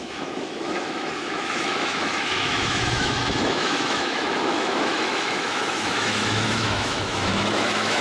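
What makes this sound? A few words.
truck engine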